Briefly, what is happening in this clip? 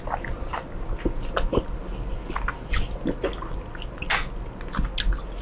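Close-miked eating sounds of braised pork being bitten and chewed.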